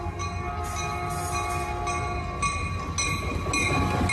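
Caltrain bi-level push-pull commuter train rolling past on the far track: a steady low rumble of wheels and cars, with faint steady tones above it.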